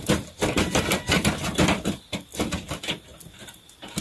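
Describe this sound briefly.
Spatula scraping and clicking against a smoker's wire grill grate as smoked fish pieces are lifted off, in irregular bursts of clicks with short pauses between.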